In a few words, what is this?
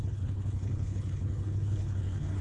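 ATV engine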